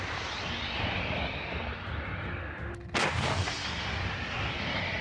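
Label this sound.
artillery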